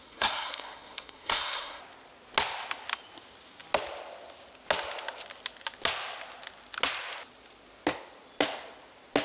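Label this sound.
wood splitting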